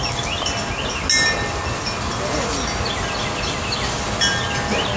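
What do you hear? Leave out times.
Metal chimes ringing.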